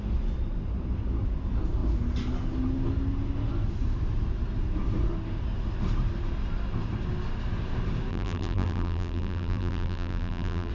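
Inside a moving streetcar: the steady low rumble of wheels on the rails and the running gear, with a faint hum and a few light clicks and rattles.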